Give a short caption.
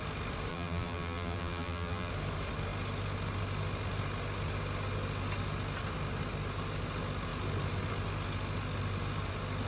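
Heavy equipment engine running steadily at one speed, a constant low hum under an even hiss.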